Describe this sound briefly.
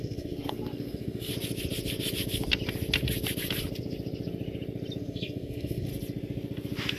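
A steady, low engine drone runs throughout.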